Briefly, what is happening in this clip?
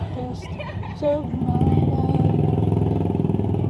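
A motorcycle engine running steadily at idle.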